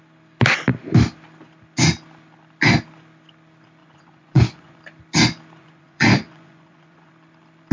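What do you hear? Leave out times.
Beatboxer's vocal percussion: short, separate B, T and K mouth sounds made with the vowels taken out, one at a time with pauses, ending in two quick groups of three.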